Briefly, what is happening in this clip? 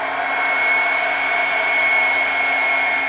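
Handheld hair dryer running, blowing wet pour paint across a canvas.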